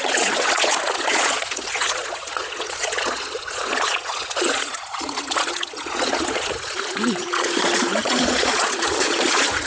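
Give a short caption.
Water splashing and sloshing irregularly as people wade through a shallow pond while fishing with a net.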